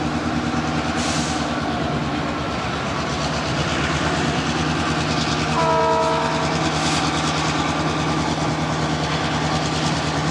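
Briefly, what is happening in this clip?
Diesel-electric freight locomotives running steadily, with an air horn sounding several short blasts.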